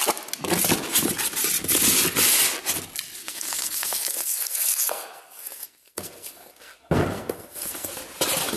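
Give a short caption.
Plastic crinkling and rustling with scattered clicks and knocks, from a new ATV battery and its packaging being handled.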